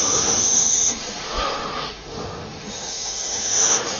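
Marker dragged across a whiteboard in two long strokes, a faint high-pitched hiss. The first stroke lasts about a second, and the second starts about three seconds in.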